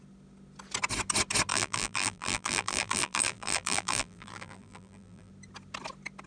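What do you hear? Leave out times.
Flat file drawn along the tips of a rusty crosscut saw's teeth to joint them level, a rapid run of scraping metal clicks as the file passes over each tooth.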